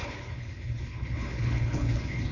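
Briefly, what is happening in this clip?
Wall-hung commercial toilet flushing through a flushometer valve.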